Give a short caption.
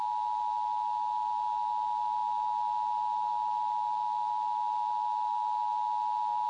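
Emergency Alert System attention signal.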